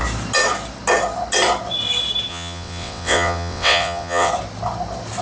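Yellow plastic spatula stirring and scraping dried red chillies and garlic cloves around a nonstick pan as they dry-roast: a run of short scraping strokes and light knocks about half a second apart, with a brief lull midway.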